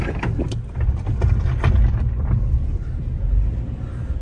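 Inside the cabin of an MG Astor crawling over a rough dirt road in second gear: a steady low rumble of tyres and engine, with irregular knocks and clicks from the suspension and gravel, most frequent in the first half.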